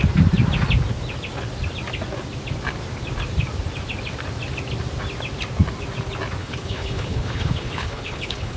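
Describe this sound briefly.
Small birds chirping, many short high chirps repeating.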